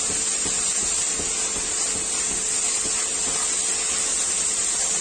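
Wooden spatula stirring grated beetroot and sugar in a frying pan, soft irregular scraping strokes over a steady hiss.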